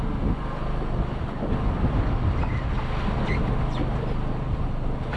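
A boat engine runs with a steady low hum while seawater washes against the wooden hull.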